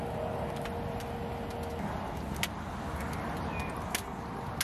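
Wood fire burning under a Santa Maria-style open grill: a steady rushing noise with a handful of sharp crackles from the burning wood.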